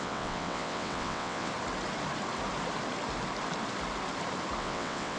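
Steady rush of flowing river water mixed with falling rain.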